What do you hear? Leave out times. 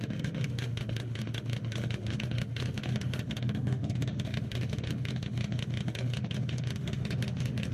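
1964 Ford Falcon race car's engine idling steadily.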